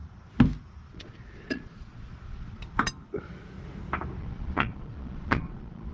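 Sharp clicks and knocks from a wrench and 18 mm six-point socket, about eight at uneven spacing over several seconds. The wrench is being worked to turn a torque-to-yield steering-rack bolt a further 90 degrees after its first torque step.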